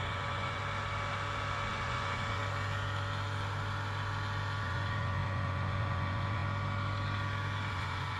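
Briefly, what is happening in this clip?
Vacuum pump running steadily under a resin-infusion bag, giving a constant low hum.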